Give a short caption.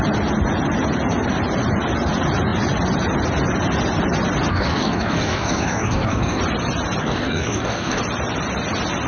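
Muddy flash-flood water rushing and churning: a loud, steady noise of fast-moving water.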